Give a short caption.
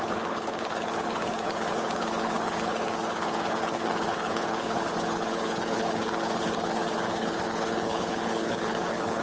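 Steady hum of the rotors of the aircraft filming from overhead: several unchanging tones over a rushing hiss, with no change as the boat below turns and moves away.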